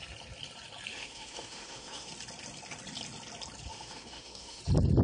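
Steady running and splashing of water circulating through a barrel aquaponics system. About four and a half seconds in, a sudden, louder low rumble of wind buffeting the microphone cuts in.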